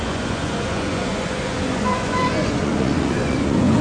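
Aston Martin DB11 engine running as the car rolls slowly away, over a steady hum of street noise; it grows a little louder near the end.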